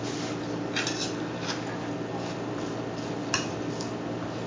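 A metal fork clicking lightly against dishes a few times while picking up salad, with one sharper clink about three and a half seconds in, over a low steady hum.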